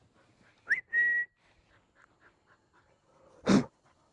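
A person whistles to call the dogs: one short whistle that slides up and is then held briefly on a steady pitch. Near the end a dog barks once.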